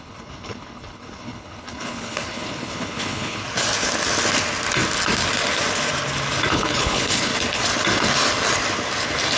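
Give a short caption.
Boiled carrots sizzling in olive oil in a hot pot.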